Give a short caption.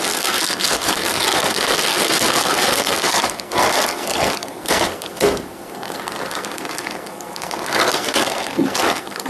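Plastic zip-top bag crinkling as it is worked and shaken to coat strips of beef in Worcestershire sauce and dry seasoning.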